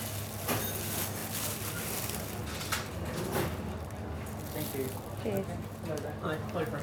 WM Vicars & Son, West Street, Reading, UK - Buying a rabbit
WM Vicars & Son, on West Street was the only butchers’ shop in Reading where you could buy game. I think it closed in 2014 so this is now an extinct sound. Buying meat there and witnessing the ruby red blood droplets in the sawdust underneath the hanging deers and pheasants was a more visceral experience than buying a polystyrene tub with anonymous lumps of flesh in it, wrapped in clingfilm, from the supermarket. I bought rabbit often as it is a lean meat which is guaranteed to have had a great, wild life; we have a surplus of wild rabbits running about the countryside; and it is cheap. The sound of the butcher deftly jointing the rabbit was a necessary part of my eating it, and whatever meat I eat in my life, somewhere someone has cut it up. Like so many small and local businesses, the butcher was unable to keep going in Reading and to compete with the prices set by the supermarkets for produce.